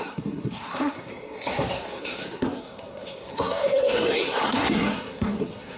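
A few scattered light taps and knocks, with a voice heard in the background around the middle.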